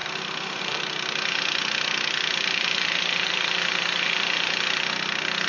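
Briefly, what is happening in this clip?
Cub Cadet garden tractor's engine running hard under load, pulling a weight-transfer sled.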